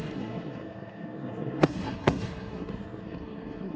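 Aerial firework shells bursting during a display: a loud blast cuts off right at the start, then two sharp bangs about half a second apart near the middle, over a steady background rumble.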